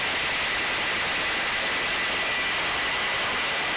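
Helicopter hovering, heard from on board: loud, steady rotor and turbine noise with a thin, steady high whine running through it.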